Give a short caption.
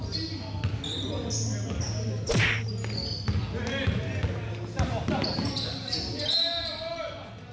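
Basketball bouncing on a gym floor as players move it around, with scattered knocks and players' voices echoing in a large hall.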